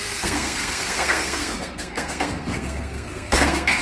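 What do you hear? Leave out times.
Vibratory bowl feeder running with a steady buzz while plastic plug bodies clatter around its spiral track.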